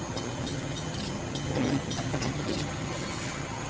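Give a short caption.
Diesel engine of a Montreal Locomotive Works RS18u locomotive running steadily with its passenger train, with a few scattered clicks.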